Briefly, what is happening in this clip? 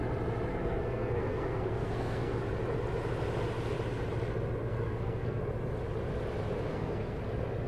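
A boat engine humming steadily.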